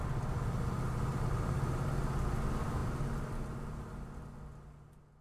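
A car at highway speed heard from inside the cabin: a steady low engine and drivetrain drone over road noise, fading out over the last second or so.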